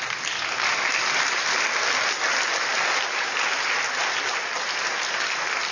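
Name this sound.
audience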